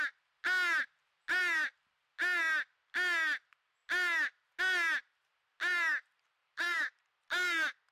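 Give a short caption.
American crow fledgling begging.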